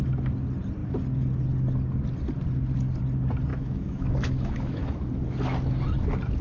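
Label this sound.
boat motor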